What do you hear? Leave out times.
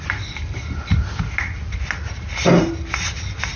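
Wooden rolling pin rolling out yeast dough on a stone countertop.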